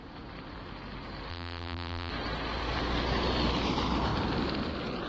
Sound effects > Vehicles
tampere car17
automobile, car, vehicle